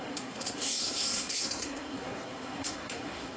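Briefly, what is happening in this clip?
Metal measuring spoons on a ring clinking and rattling in the hand while a small extract bottle is opened: a sharp click.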